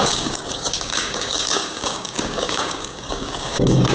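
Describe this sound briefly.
Plastic bag and foam wrapping crinkling and rustling as a small box is unwrapped by hand.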